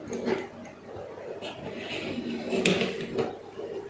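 A small die-cast toy car pushed by hand across a tabletop: faint rolling of its little wheels with a few light clicks and scrapes.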